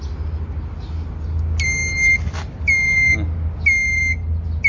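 Turn-signal beeper of an electric cargo tricycle, switched on with a click about two seconds in, then giving a short high beep about once a second as the indicator flashes, over a steady low hum.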